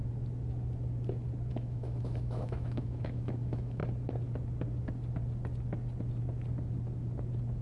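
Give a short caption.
A steady low hum.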